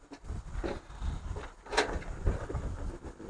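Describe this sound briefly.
Irregular clicks, knocks and scrapes from handling a street-light fixture's hinged cover as it is swung open.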